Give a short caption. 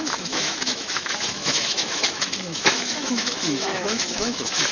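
Crowd of onlookers talking, many voices overlapping in a steady murmur, with frequent small clicks throughout.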